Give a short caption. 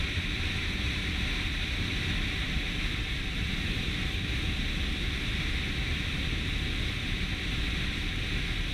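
Steady wind rushing over a motorcycle-mounted camera's microphone at road speed, with the motorcycle's engine running underneath in a constant low rumble.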